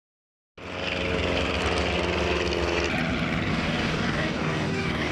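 Propeller piston engines of First World War–style biplanes droning overhead in a steady run. The sound starts abruptly about a second in and changes character about three seconds in.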